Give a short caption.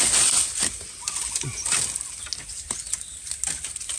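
Dry bamboo twigs and fallen leaves crackling and rustling as they are pushed through and handled, in irregular bursts.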